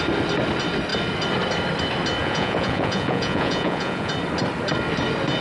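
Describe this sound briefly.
Train rolling past: the steel wheels of passenger coaches click steadily over rail joints, with thin high tones ringing over the rumble.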